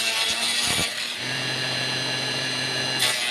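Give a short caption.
A homemade wood-turning machine rounding square wooden sticks into flag handles.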